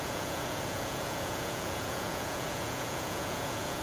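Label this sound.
engine room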